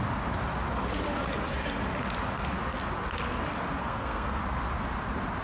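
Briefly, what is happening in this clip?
Outdoor ambience of a small-sided football game on an artificial pitch.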